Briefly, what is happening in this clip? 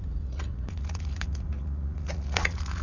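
Knife and fork cutting through a fried, syrup-soaked taş kadayıf pastry on a china plate: scattered clicks and scrapes of metal on the plate and through the crust.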